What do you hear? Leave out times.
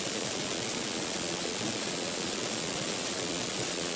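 Mountain river rushing over stones: a steady, even rush of water.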